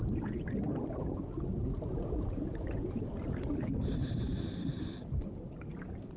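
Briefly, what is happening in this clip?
Scuba diver breathing through a regulator, recorded underwater.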